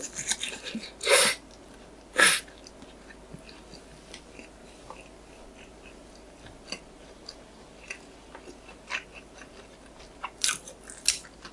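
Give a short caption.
Close-up eating of instant noodles.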